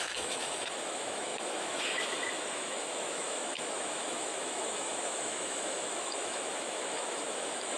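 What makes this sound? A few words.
lure box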